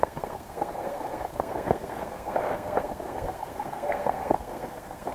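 Irregular clicks and knocks of a mountain bike and rider moving over a rough, muddy trail.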